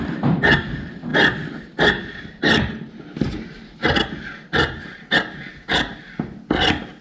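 Large fabric shears cutting through jacket canvas along the edge of a jacket front: a steady run of crisp snips, about three every two seconds, each one a blade closing through the canvas. The snips stop shortly before the end.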